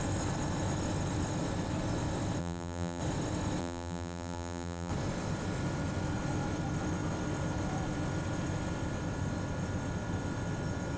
SBG, Cami de les Tres Creus / Bingrau - paseo nocturno
Un paseo cerca del parque infantil y la escuela municipal. Allí está aparcada una unidad móvil de medición medioambiental. El sonido continuo de sus motores destaca en la calma y los sonidos distantes de la noche.
16 July, 22:20